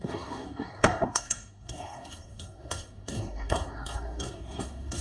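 A utensil stirring dry sugar and ground almond in a mixing bowl, with irregular clinks and knocks of metal against the bowl.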